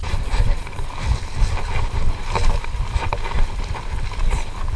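A mountain bike riding down a bumpy dirt trail: an uneven rumble of wind on the microphone and the bike jolting over the ground, with two sharp clicks around the middle.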